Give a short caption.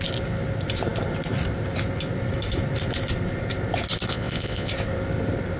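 Small plastic clicks and taps of a transforming robot toy's parts and ratchet joints being turned and repositioned by hand, coming irregularly.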